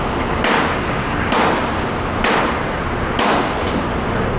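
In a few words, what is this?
metal knocking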